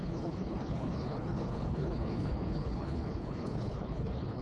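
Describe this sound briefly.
Small birds chirping in short high notes, with a couple of longer held whistles, over a steady low rumble.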